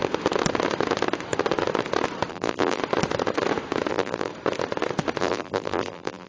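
Aerial fireworks crackling: a dense, rapid run of pops with a few louder bangs among them, thinning out and dying away near the end.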